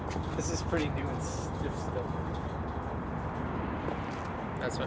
Fence, Encino, CA
Fence kicking, and joke
San Fernando Valley, CA, USA, 9 February 2011